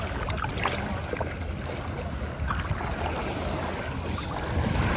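Steady low rush of moving water, with a few faint knocks.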